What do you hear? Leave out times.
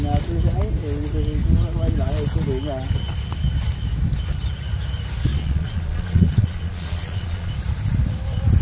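Brief bits of talk over a steady low rumble of wind and walking noise on the microphone, as people walk through harvested rice stubble.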